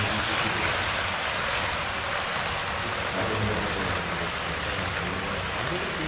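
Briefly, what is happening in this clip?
HO-scale model trains running on the layout.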